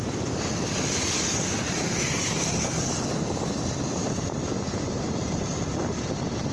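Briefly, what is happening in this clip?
Steady rush of wind and road noise from a motorcycle moving along a highway, with its engine running underneath.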